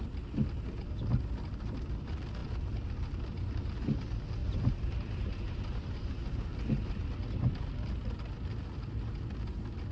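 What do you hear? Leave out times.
Rain on a moving car: raindrops tap the car's body in irregular sharp hits over the steady low rumble of the car on the road.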